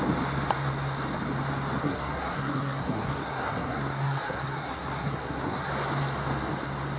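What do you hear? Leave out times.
2019 Yamaha 70 hp outboard motor running steadily at cruising speed, driving the boat through the water with a churning wake. Wind buffets the microphone.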